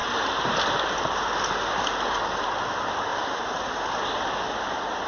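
Steady rushing noise with light ratcheting clicks from mountain-bike freewheel hubs as the bikes are pushed along on foot.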